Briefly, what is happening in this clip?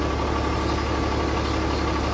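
Helicopter turbine engine and rotor running steadily on the ground, a dense unchanging whine and hum at idle before lift-off.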